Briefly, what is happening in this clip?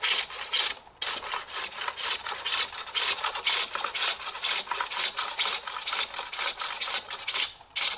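Hook tool cutting the inside of a wooden bowl on a pole lathe.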